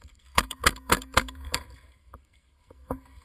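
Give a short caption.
Paintball markers firing: sharp pops, some single and some in rapid strings.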